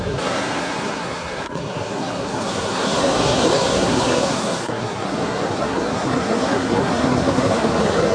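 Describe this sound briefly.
Small waves breaking and washing up on a sandy beach: a steady rush of surf that changes abruptly in tone a few times.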